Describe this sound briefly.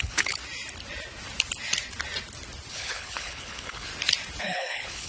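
Footsteps and trekking-pole taps on rocky ground, with camera handling rustle: a string of irregular clicks, knocks and scrapes.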